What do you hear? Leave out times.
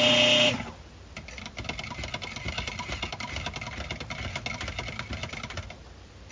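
Handheld stick blender running steadily in soap batter, blending it past a medium trace.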